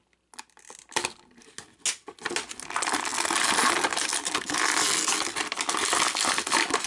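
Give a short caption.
Clear plastic clamshell packaging crinkling and crackling as an action figure is worked out of it by hand.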